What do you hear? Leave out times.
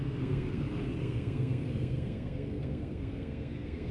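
Motorbikes riding past on a street, one after another, their small engines rising and falling in pitch as they go by.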